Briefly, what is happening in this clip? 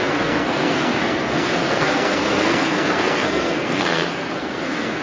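Several motocross bikes racing round an indoor dirt track, their engines revving and falling back as they take jumps and turns, the sound filling the hall.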